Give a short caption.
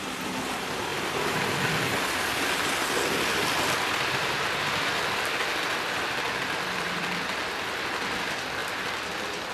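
HO-scale Märklin model train running past on the layout's track.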